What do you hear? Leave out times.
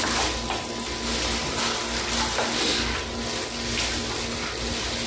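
Hands in disposable plastic gloves pulling apart braised pig's trotters, giving faint irregular crinkling, rustling and small sticky clicks. A faint steady hum runs underneath.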